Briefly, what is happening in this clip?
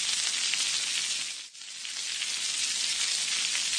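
Butter, garlic and corn kernels frying in a pan.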